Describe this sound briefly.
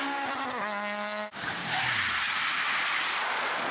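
Small rally hatchbacks at full throttle on a tarmac stage, in three short takes.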